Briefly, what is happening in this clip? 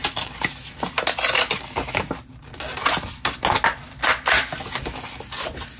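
A sheet of double-sided patterned scrapbook paper torn by hand in a series of short, uneven rips and rustles.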